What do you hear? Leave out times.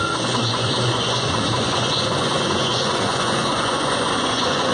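A vehicle engine idling steadily, from the safari vehicle the tiger is being watched from.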